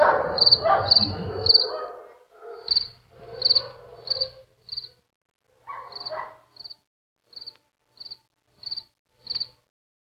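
Cricket chirping, short high chirps repeating about twice a second, faint, stopping near the end. A few faint soft sounds lie under it.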